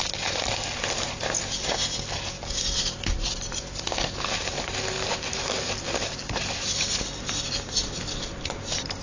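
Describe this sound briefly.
Fresh blocks of Sports Chalk gym chalk crushed and crumbled by hand: dry crunching and crumbling, with sharp snaps of breaking chalk at irregular intervals.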